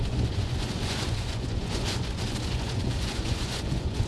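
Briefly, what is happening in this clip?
Heavy rain beating on a moving car, heard from inside the cabin over the steady drone of the engine and tyres.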